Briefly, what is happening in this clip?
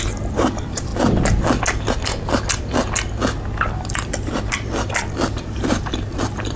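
Close-miked chewing of chicken curry and rice, with crunches and many short, sharp wet mouth clicks scattered irregularly, a few louder bites standing out.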